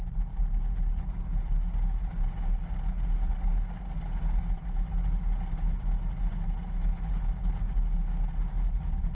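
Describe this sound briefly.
A 2013 Toyota FJ Cruiser driving steadily on a snow-covered road, recorded from a camera mounted on the outside of the vehicle. Wind rumbling on the microphone covers the engine's running and the tyres on the packed snow, with a faint steady tone throughout.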